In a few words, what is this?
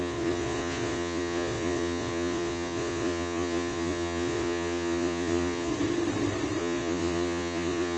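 stand mixer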